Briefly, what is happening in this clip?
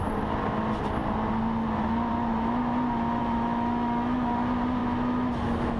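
Audi TT race car's engine heard from inside the cockpit under racing load, its pitch climbing, holding and dropping several times as the car accelerates and lifts off. A thin high whine rises and falls along with the engine.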